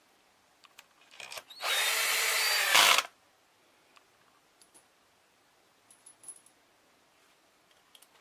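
Cordless drill-driver running a valve-cover bolt into the cylinder head: a short blip, then one steady motor whine lasting just over a second. Light clicks of the bit and bolts come before and after.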